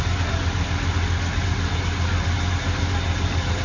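Cruise boat's engine running with a steady low drone.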